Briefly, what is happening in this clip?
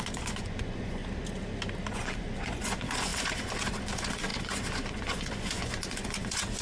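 Steady low hum of an idling car heard from inside the cabin.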